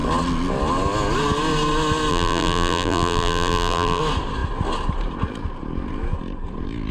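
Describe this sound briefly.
Yamaha YZ250 two-stroke single-cylinder engine of a grass kart under way.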